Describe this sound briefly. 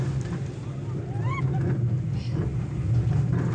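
California Screamin' steel roller coaster train running along its track with a steady low rumble, while a frightened child cries out over it.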